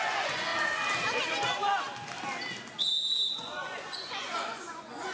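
A referee's whistle blows once, a short, sudden, high blast a little past halfway through, stopping play. Around it are spectators' voices and a basketball bouncing on the gym floor.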